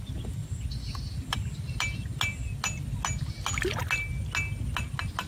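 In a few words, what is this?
clicks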